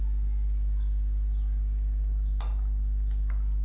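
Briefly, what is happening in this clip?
Steady, loud low electrical hum, under a wooden spatula stirring and scraping shredded cabbage in a non-stick wok. A few scrapes stand out.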